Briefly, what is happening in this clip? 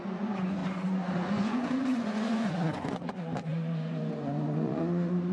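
Škoda Fabia R5 evo rally car's 1.6-litre turbocharged four-cylinder engine running hard at high revs.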